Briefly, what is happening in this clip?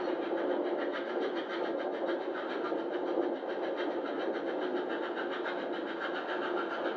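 Victorian Railways R class steam locomotive working hard at speed on the track alongside, its exhaust mixed with the train's own running noise into one steady, unbroken sound. Heard thin and without bass, as replayed from old videotape through a television speaker.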